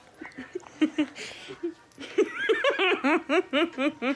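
A young woman laughing: soft giggles at first, then from about halfway a louder run of rapid, rhythmic laughs.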